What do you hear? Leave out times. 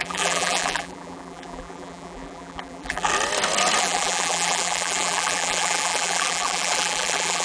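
Singer Featherweight 222K electric sewing machine stitching through thick leather.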